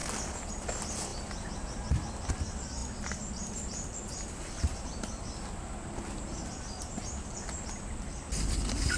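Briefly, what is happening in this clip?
Outdoor ambience of birds or insects chirping in quick, faint, high repeated notes, broken by a few knocks.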